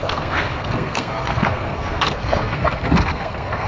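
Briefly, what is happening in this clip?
Wind buffeting the microphone and choppy sea washing against a small wooden outrigger boat, swelling and easing, with scattered light knocks and clicks from the boat and the fishing line being handled.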